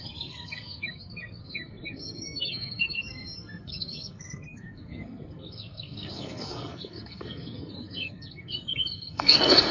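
Songbirds chirping and calling, many short overlapping calls and trills. About nine seconds in, a sudden loud rustle of handling as the fishing rod is grabbed and lifted.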